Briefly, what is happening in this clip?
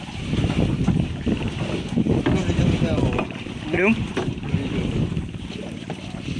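Wind on the microphone over open water, with people talking low.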